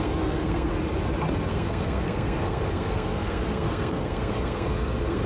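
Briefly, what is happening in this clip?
Steady airport ramp noise, a loud even rush with a low hum, from aircraft and ground equipment around the engine during oil servicing.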